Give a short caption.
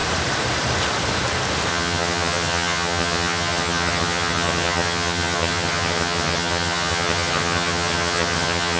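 Steady rush of flowing water, an even hiss without breaks.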